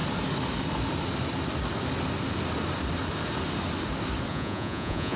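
Steady rushing noise with no clear pitch, changing abruptly about five seconds in to a lower, fuller noise.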